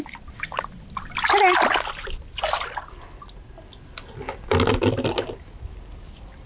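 Shallow pond water splashing and sloshing as a person wades through it, in irregular bursts, the loudest a little past halfway.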